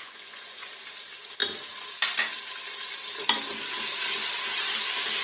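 Chopped onions frying in hot oil in a metal pot, stirred with a metal spoon that knocks against the pot three times. About two-thirds of the way through the sizzling grows louder and stays up, as garlic-ginger paste goes into the hot oil.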